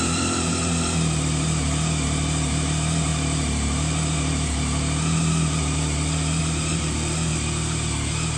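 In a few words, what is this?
motorcycle exhaust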